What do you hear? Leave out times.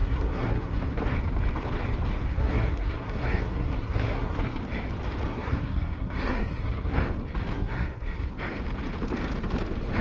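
Specialized Demo downhill mountain bike ridden fast down a dry, rocky dirt trail: tyres rolling over loose dirt and stones, the bike knocking and rattling over bumps, and wind rushing over the microphone.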